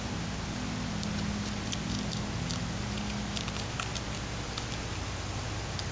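Netherland dwarf rabbit chewing a romaine lettuce leaf: small, crisp, irregular crunches, over a steady low hum and hiss.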